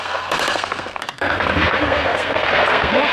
Kibati - Kibati, DRC- gunfire
FARDC and CNDP rebels clash near Kibati, north of Goma Democratic Republic of Congo. November 2008. AK47, RPG, gunfire, war, Congo, rebels, humanitarian crisis, Africa.
Democratic Republic of the Congo, November 2008